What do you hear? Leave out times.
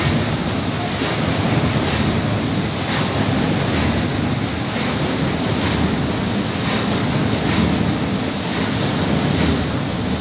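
A 1914 paddle steamer's paddle wheels churning and splashing through the water in a steady rush, with its steam engine running beneath and a faint regular beat.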